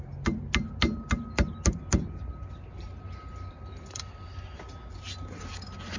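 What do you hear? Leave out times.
Hands handling wiring and copper tubing inside a heat pump's outdoor unit.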